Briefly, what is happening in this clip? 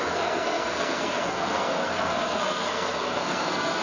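Heavy coach bus engine labouring up a steep grade with the horn sounding.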